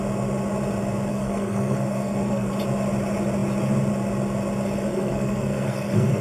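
Steady low mechanical hum with a faint hiss.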